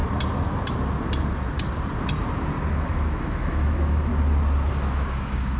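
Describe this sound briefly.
Busy city street ambience: road traffic and a steady low rumble that swells now and then as vehicles pass.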